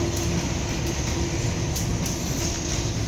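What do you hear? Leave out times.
A train rolling past, its wheels clacking repeatedly over the rail joints.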